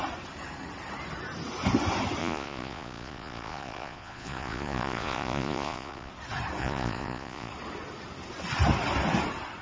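Small waves on Puget Sound washing onto the beach, swelling and falling back in surges every two to three seconds, loudest about two seconds in and near the end.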